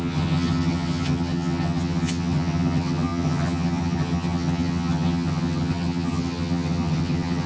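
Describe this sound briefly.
Steady low rumble of cabin noise inside a Boeing 777-300ER airliner on descent: its jet engines and the airflow over the fuselage.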